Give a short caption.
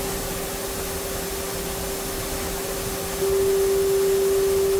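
A steady pure test tone, a little under 400 Hz, played by a speaker sealed in a thin, foam-lined sheet-metal box.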